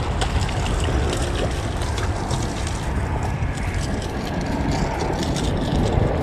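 A hooked bluefish thrashing and splashing at the water's surface, with crackling water noise over a steady low background rumble.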